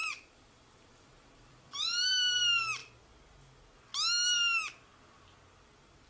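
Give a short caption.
Cat meowing over and over.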